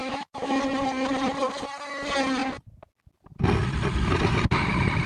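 DeWalt oscillating multi-tool running with a steady high buzz as it cuts through the vanity unit's board, stopping about two and a half seconds in. After a short gap, a cordless drill with a hole saw runs with a rougher grinding noise as it bores a hole through the unit's board.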